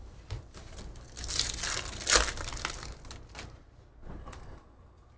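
Trading cards and a pack wrapper rustling and crinkling in the hands as the cards are sorted through, with a louder stretch of crinkling about one to two seconds in.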